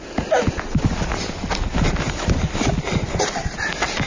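Irregular footsteps and soft thuds on grass as a toddler runs after and kicks a small ball, with the person filming walking close behind. There is a short high squeak about half a second in.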